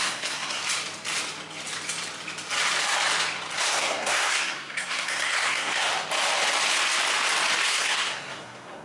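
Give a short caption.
Baking paper crackling and rustling under hands as pizza dough is pressed out and spread across it, a loud, continuous crinkle with brief pauses.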